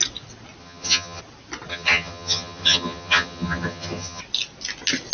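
Snow crab leg shells cracking and snapping as they are broken apart by hand: a run of sharp, irregular clicks, loudest in a cluster just before the end.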